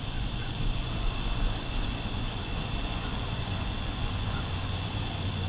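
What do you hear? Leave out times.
Steady, high-pitched chorus of insects in woodland.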